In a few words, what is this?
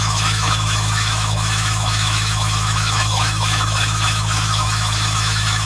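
dishwasher pump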